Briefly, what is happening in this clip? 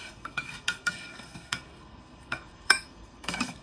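A metal seafood fork scraping and clinking against the inside of an opened round tin can, scooping sardines out of the brine. The clinks come in irregular clusters, many with a short metallic ring.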